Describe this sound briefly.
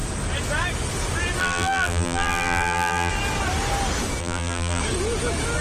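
Loud, steady drone of a small jump plane's engine and rushing air inside the cabin with the side door open, with scattered shouts and voices over it.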